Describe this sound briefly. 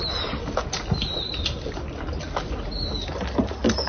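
Close-up eating sounds: wet chewing and mouth clicks, and fingers working through rice on a plate.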